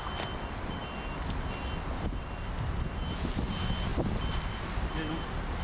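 A vehicle's reversing alarm beeping steadily, short high beeps about every two-thirds of a second, over a loud low rumble.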